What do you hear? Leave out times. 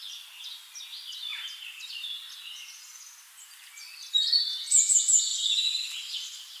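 Birds chirping faintly in the background.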